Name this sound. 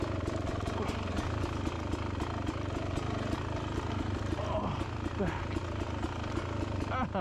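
dirt bike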